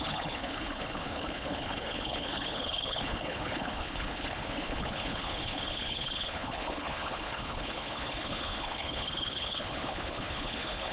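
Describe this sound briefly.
Night insects calling.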